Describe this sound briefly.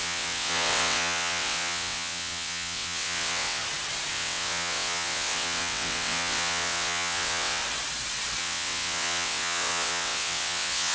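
Pressure washer wand blasting a high-pressure water jet.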